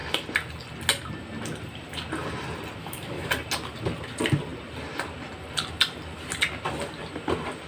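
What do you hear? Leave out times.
Close-up eating sounds: wet chewing, lip smacking and finger sucking as saucy, tender pork ribs are gnawed off the bone, heard as a run of irregular sharp wet clicks.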